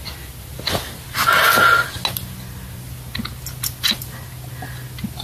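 Hoof knife paring dead sole from a horse's front hoof: several sharp clicks of the blade and one short scraping stroke about one and a half seconds in.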